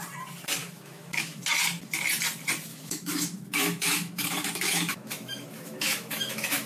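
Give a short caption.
Steel trowel scraping and slapping wet cement mortar across a concrete countertop in quick, irregular strokes.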